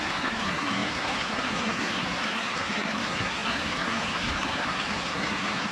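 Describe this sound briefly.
A mountain stream running: a steady rush of flowing water.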